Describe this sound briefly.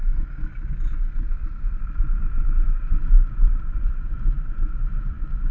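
Wind rushing over the microphone of a camera riding on a moving bicycle, a steady low rumble with a fainter steady hum above it.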